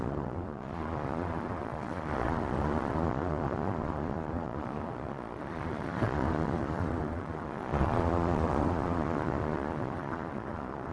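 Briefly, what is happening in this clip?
Small waves breaking and washing up over a beach of rounded stones.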